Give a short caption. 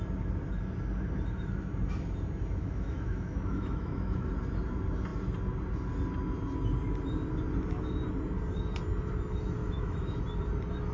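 Running noise heard inside a passenger train at speed: a steady low rumble of wheels on track, with faint whining tones that slowly drift in pitch.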